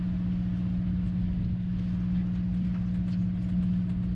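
A squid-fishing boat's engine running steadily, a constant low hum with no change in pitch.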